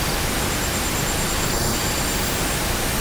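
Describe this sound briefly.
Steady pink noise, an even full-range hiss at constant loudness.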